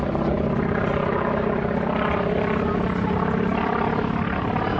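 Grumman FM-2 Wildcat's Wright R-1820 Cyclone nine-cylinder radial engine and propeller running steadily in flight.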